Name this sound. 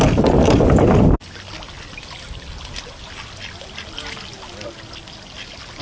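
wind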